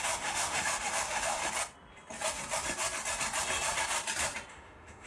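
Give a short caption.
A red carrot being grated on a stainless-steel hand grater.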